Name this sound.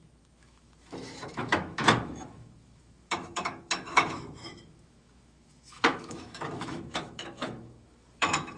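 stove lid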